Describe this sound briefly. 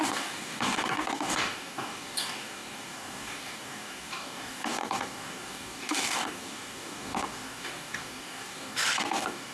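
Quick plastic clicks from a camera and a Meike FC-110 ring flash being handled and adjusted, coming in about seven short runs of rapid clicks.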